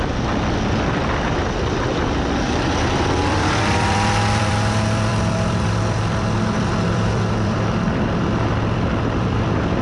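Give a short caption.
Light floatplane's engine and propeller running under a heavy rush of wind over the wing-mounted microphone.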